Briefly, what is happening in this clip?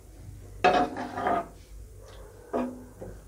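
Metal spatula scraping and knocking against a nonstick kadai as yogurt is stirred into the tadka: about four separate scrapes and clanks, some with a brief ring from the pan.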